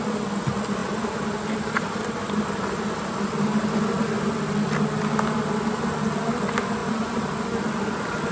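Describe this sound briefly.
Honey bees buzzing in a steady hum over an opened hive during an inspection. Scattered sharp clicks and knocks.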